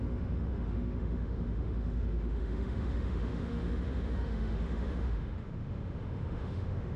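Yamaha YZF-R1 superbike's crossplane inline-four engine running as the race bike rolls into the pit box, its deep engine sound dropping away sharply about five and a half seconds in.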